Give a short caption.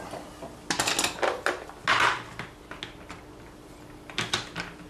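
Clicks and knocks of hard objects being handled.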